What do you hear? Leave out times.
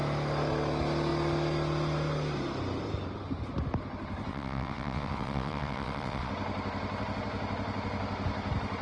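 Electric radiator cooling fan of a 2015 CFMOTO CForce 500 ATV running steadily over the idling engine.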